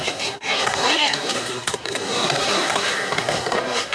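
Skateboard wheels rolling over the concrete of a bowl, a steady rough rumble, with a sharp clack near the start and another a little under two seconds in.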